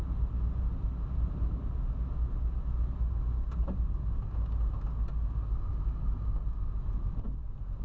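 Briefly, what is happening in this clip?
Steady low rumble of a 2008 Volkswagen Polo sedan driving on a rain-wet road, heard from inside the cabin: engine and tyre noise together. A few faint clicks are heard now and then.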